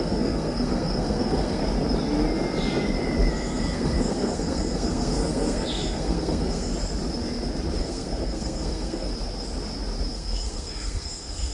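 Crickets keep up a steady high-pitched drone with a pulsing chirp above it, over a low rustling hiss of forest ambience. Shortly before the end, a chainsaw starts loudly, its pitch rising and falling as it revs.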